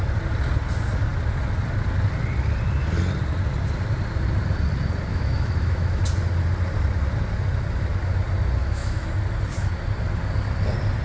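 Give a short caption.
Vintage trucks' diesel engines running as they pull in, with several short air-brake hisses.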